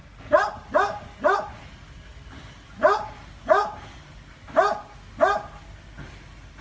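Dog barking at a monitor lizard: seven sharp barks in three bursts, three quick ones about half a second in, then two, then two more.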